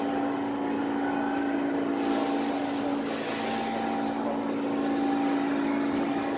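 New York City Subway R46 car standing at the platform with a steady electrical hum; about one and a half seconds in, a loud hiss of air lasts around three seconds, and a short click comes near the end.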